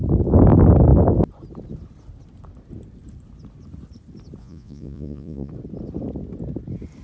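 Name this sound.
footsteps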